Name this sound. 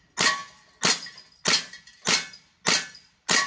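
air pistol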